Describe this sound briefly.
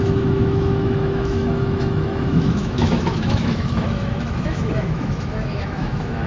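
Inside a 1987 Valmet-Strömberg MLNRV2 thyristor-controlled articulated tram running on street track: a steady rumble of wheels and running gear.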